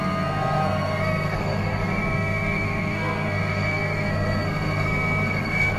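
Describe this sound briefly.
Cabin noise of a Mi-2 helicopter in flight: the steady drone of the rotor and twin turboshaft engines, with a high steady turbine whine above it, heard from inside the passenger cabin.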